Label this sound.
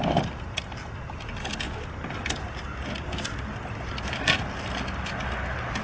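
toy car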